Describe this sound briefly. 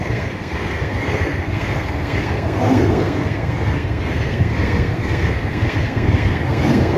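ICE 2 (Class 402) high-speed train passing through the station without stopping. Its rumble builds.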